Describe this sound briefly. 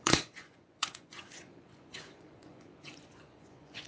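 Hands squeezing and folding glossy pink slime, giving faint sticky pops and crackles.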